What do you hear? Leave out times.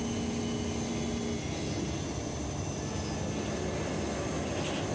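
Liebherr mobile crane's diesel engine running steadily, its pitch shifting a few times as the crane works.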